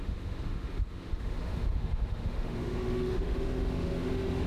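The 30 hp outboard motor of a small rigid inflatable boat running at low speed, its pitch stepping up a little about three seconds in, with wind buffeting the microphone.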